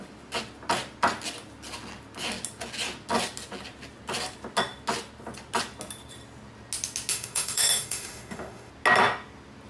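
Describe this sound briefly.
Metal spoon scraping and pressing boiled potato through a stainless-steel mesh strainer.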